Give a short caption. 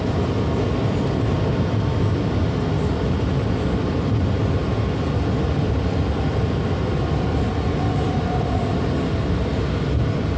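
Interior of an R160 subway car in motion through a tunnel: a steady rumble of the wheels on the rails and the car's running gear.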